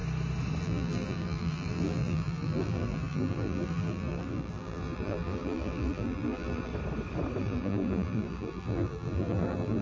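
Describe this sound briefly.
Rice combine harvester running steadily as it cuts and threshes standing rice, its engine and threshing machinery making a continuous hum.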